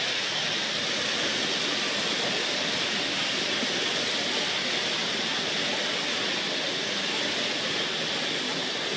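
A steady, even hiss that stays at the same level throughout, brightest in the upper middle, with no distinct calls, knocks or voices.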